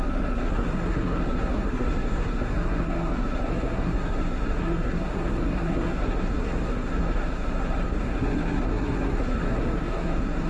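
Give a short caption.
Helicopter engine and rotors running steadily, heard from inside the cockpit as it air-taxis low over the airfield. A deep drone with a faint steady whine above it.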